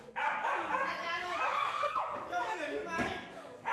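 A dog barking and yipping amid loud human voices.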